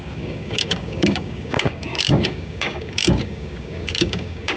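Socket ratchet being worked on a puller's centre bolt to draw a crankshaft pulley off, giving short metallic clicks and clinks about every half second.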